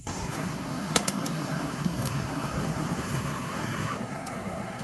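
Handheld butane torch flame running steadily as it lights charcoal, starting abruptly just after the beginning. Two sharp clicks come about a second in.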